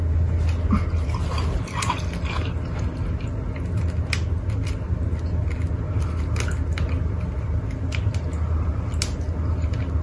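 Plastic cocktail pouch crinkling with scattered faint clicks as it is handled and squeezed out into a glass of ice, over a low steady hum.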